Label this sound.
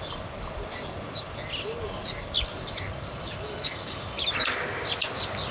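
outdoor ambience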